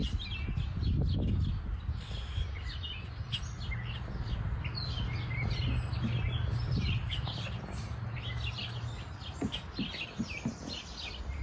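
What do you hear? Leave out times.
Small birds chirping and twittering continuously, many short high calls overlapping one another, over irregular low rumbling.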